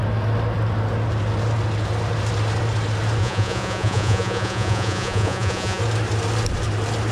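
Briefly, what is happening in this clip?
Tractor pulling an Oxbow pea picker through the vines, engine and picking machinery running steadily with a constant low drone.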